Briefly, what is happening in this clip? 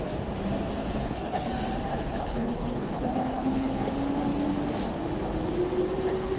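Steady hum inside a JR E231-500 series electric commuter car standing at a platform.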